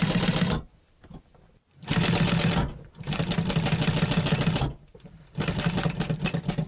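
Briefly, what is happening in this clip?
Sewing machine stitching a seam in three runs, with short pauses between them. Each run is a rapid, even ticking over a steady low hum.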